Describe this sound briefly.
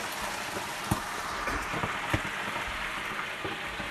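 Pork chunks frying in an electric deep fryer. A few clinks from the wire basket.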